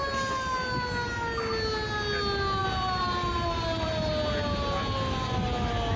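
Fire engine siren winding down, one long wail falling slowly and steadily in pitch, over the low rumble of idling fire apparatus.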